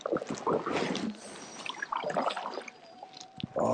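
Double-bladed kayak paddle strokes: the blades dipping and splashing and water dripping and trickling off the raised blade, with a louder splash just before the end.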